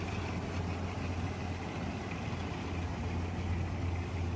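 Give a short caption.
Self-propelled combine harvester at work cutting standing wheat.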